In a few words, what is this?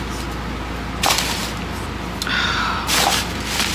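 packing paper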